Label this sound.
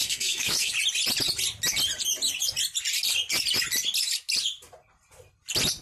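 lovebird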